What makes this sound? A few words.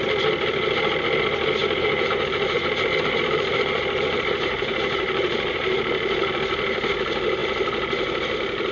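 boat engine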